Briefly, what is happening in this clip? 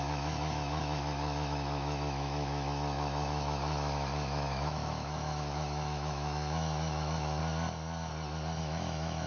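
Small engine of a CY walk-behind hand tractor (rotary tiller) running steadily while its tines churn through soil.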